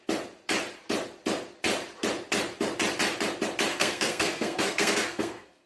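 Gunfire: a long string of single shots, about three a second at first and quickening to about four a second, each trailing a short echo, stopping shortly before the end.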